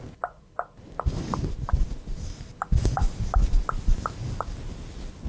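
A soft blanket handled and rustled close to the microphone, with a regular series of light ticks, about three a second.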